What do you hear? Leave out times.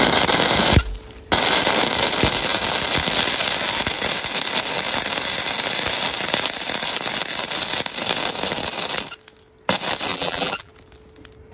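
Sustained crackling, hissing metalworking noise in long stretches, broken by a few short silent gaps.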